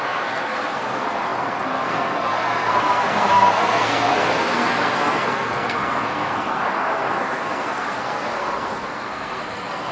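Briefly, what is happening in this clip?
A motor vehicle passing on a street.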